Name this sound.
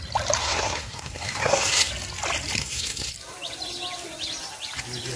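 wading water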